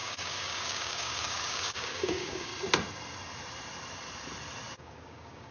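Chicken and red lentils frying in oil in a pan, sizzling, with a sharp clink about three seconds in as a glass lid goes on; the sizzle is quieter after that.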